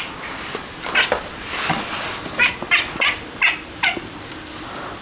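Bengal cat giving a string of about eight short meows, coming fastest in a quick run around the middle and stopping about three and a half seconds in.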